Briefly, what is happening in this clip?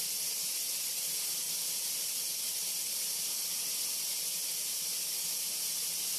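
Motor-driven flour mill machinery (an electric motor turning a centrifugal blower/grinder housing) running steadily. It makes a loud, even, high-pitched rushing hiss that does not change.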